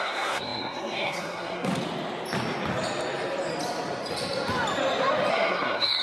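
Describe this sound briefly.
Basketball game sounds in an echoing gym: a ball bouncing on a hardwood floor, sneakers squeaking and spectators talking and calling out.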